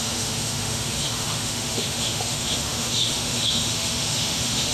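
Outdoor ambience: a steady hiss over a low hum, with a scatter of short, high chirps from about a second in. The chirps come a little stronger near the middle, and the swan itself does not call.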